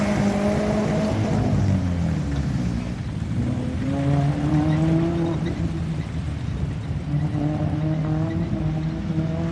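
Open-top 4x4 jeep's engine revving as it drives through a shallow river, its pitch dropping about one and a half seconds in and climbing again a couple of seconds later, with water splashing around the wheels.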